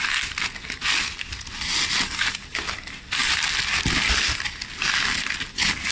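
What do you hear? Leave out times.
Paper and fabric packaging rustling and crinkling under hands in irregular bursts as a handbag is drawn out of its dust bag and paper wrapping in a box.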